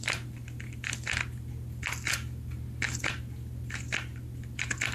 Sound effects > Objects / House appliances
FOLYProp-Samsung Galaxy Smartphone, CU Spray Bottle, Pull Trigger, No Water Nicholas Judy TDC
A spray bottle trigger being pulled. No water.